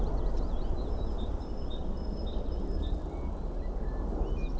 Nationale Park Hoge Veluwe, Netherlands - Deelensewas Helicopter
Soundfield microphone (stereo decode) Birds, Military Helicopter.